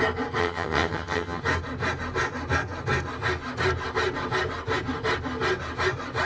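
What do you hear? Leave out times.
A flat hand file rasping a wooden handle blank held in a bench vise, in quick, even back-and-forth strokes.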